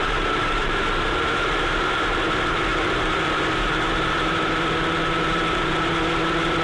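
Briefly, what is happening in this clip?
Kid Kart's small two-stroke engine running hard under a camera mounted on the kart, very loud.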